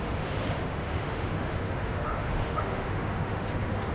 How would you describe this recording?
hilltop, wind SW 38 km/h, ZOOM F1, XYH-6 cap, Cerro Sombrero was founded in 1958 as a residential and services centre for the national Petroleum Company (ENAP) in Tierra del Fuego.